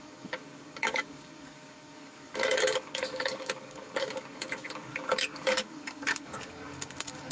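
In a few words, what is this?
metal parts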